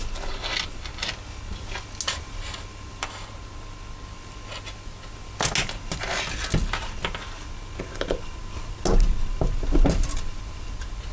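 Handling noises of a rubber-booted ignition high-tension lead and cables being set up on a bench, with a few sharp clicks and knocks. The loudest, a click with a thud, comes about nine seconds in as the lead is pushed onto the ignition coil's tower.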